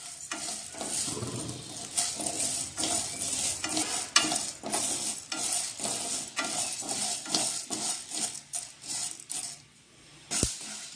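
Sago pearls roasting in ghee in a non-stick frying pan, sizzling, while they are stirred and scraped around the pan in quick repeated strokes. One sharp knock against the pan about ten and a half seconds in stands out as the loudest sound.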